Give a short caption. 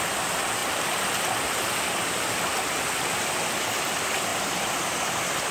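Shallow mountain stream rushing steadily over rock slabs.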